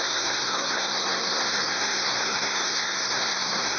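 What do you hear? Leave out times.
Steady hiss of a heavy fall of small hail and rain.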